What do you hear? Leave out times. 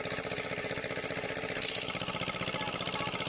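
An engine running steadily.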